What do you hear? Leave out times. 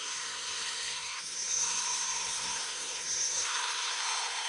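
Electric power carving chisel running with a high-pitched motor whine, its pitch dipping and recovering several times as the chisel bit is pushed into the wood.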